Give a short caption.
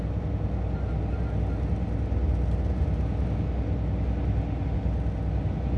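Car driving at highway speed: a steady low hum of engine and tyre noise on the road.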